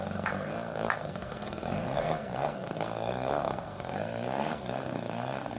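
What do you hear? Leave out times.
30%-scale Extra radio-controlled aerobatic model plane flying, its engine and propeller droning.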